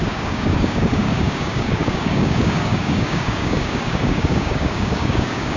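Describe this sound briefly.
Steady rushing of a large whitewater river rapid, the breaking water of a standing wave.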